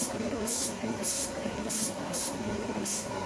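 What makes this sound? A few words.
spray can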